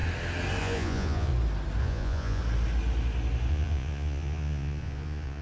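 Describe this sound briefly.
A car passes close by.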